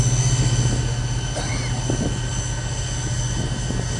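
MQ-8B Fire Scout unmanned helicopter's turboshaft engine running, with a rapid pulsing low thrum and a thin steady high whine. The sound grows a little weaker about a second in.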